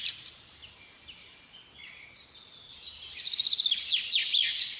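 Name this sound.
songbird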